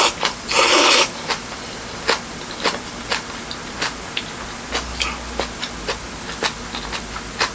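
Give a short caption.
Close-up eating sounds: rice noodles being slurped from a bowl and chewed, with scattered small clicks.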